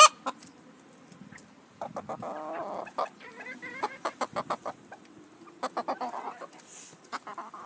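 Chickens clucking: a sharp short squawk just after the start, then bursts of low clucking about two seconds in and again about six seconds in, with many small sharp clicks in between.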